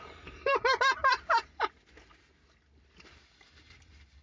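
A man's high-pitched cackling laugh: about six quick, arched "ha" notes packed into just over a second, a little under a second in.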